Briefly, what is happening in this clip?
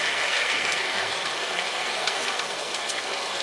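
Model railway wagons rolling past on the track: a steady light rattle and hiss of small metal wheels on the rails.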